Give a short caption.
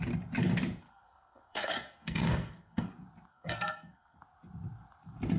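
A Phillips screwdriver turning out the mounting screws of a wall power outlet: a steady grinding rub of the driver in the screws, with rapid small clicks.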